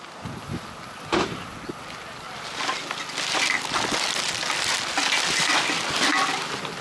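Footsteps walking through grass with a crackling rustle, which grows louder from about two and a half seconds in. A single sharp click comes about a second in.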